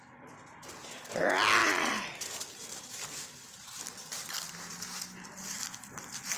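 A puppy lets out one loud vocal sound, a growl-like bark lasting under a second, about one and a half seconds in. After it comes lower, scattered rustling of dry leaves as the puppy noses and chews its toy.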